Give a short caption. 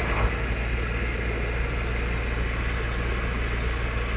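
Volvo semi tractor's diesel engine idling steadily, a low even rumble heard from inside the cab.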